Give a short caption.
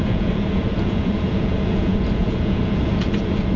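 Cabin noise of a Boeing 737-800 taxiing: the steady hum of its CFM56 engines at low thrust and the rumble of the landing gear rolling over the pavement, with a few sharp knocks as the wheels cross taxiway joints.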